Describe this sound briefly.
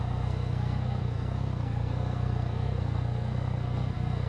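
Yamaha MT-09's three-cylinder engine idling steadily.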